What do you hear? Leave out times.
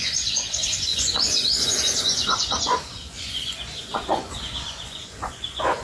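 Flock of backyard chickens clucking: a dense run of short clucks through most of it, with a few longer, higher calls standing out.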